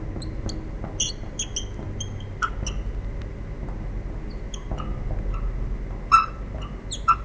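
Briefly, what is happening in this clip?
Chalk writing on a blackboard: faint, irregular short taps and squeaks of the chalk tip as letters are formed.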